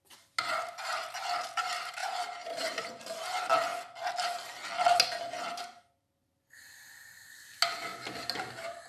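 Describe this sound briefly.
A metal spoon scraping and stirring around an aluminium saucepan of milk, the pan ringing under the strokes. After a short break a steady hiss comes in and the stirring carries on over it.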